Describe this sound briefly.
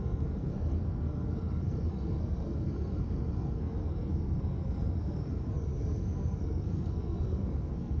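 Airbus A330-300 cabin noise as the airliner taxis after landing: a steady low rumble from the engines and airframe, with faint high whines that come and go.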